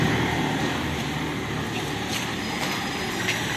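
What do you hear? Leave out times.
Street traffic noise.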